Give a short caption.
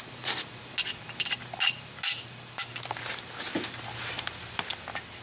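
Scattered sharp clicks and light knocks of metal and wooden gun parts being handled and fitted together as a Richardson 12-gauge slam-fire shotgun's pipe receiver and wooden stock are assembled by hand.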